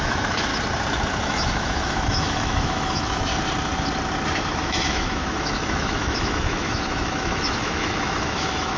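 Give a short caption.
Diesel engine of a semi-truck tractor running steadily at low revs while it moves slowly with an oversize load, with a few short sharp clicks over it.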